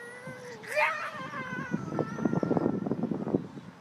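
A girl's long, high-pitched wail that jumps up into a scream about a second in, an acted cry as she drops from a roof ledge. Rustling, crackling noise follows through the rest.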